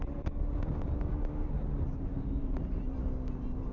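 Single-cylinder sport motorcycle engine running at a steady pitch under way, with wind rushing over the microphone.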